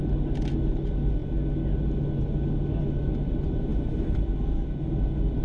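Steady low rumble of the engines and airframe heard inside the cabin of a Boeing 737-600 with CFM56-7B engines, rolling on the ground after landing. A low hum within it stops about halfway through, and there is a light click just under a second in.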